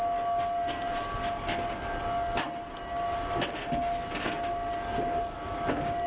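Footsteps and the rustle of protective coveralls as several people walk, with irregular sharp steps and scuffs. Under them runs a continuous steady tone with several overtones, like a machine whine or an alarm.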